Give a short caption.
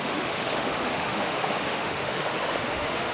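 Oak Creek running over rocks: a steady rush of flowing water.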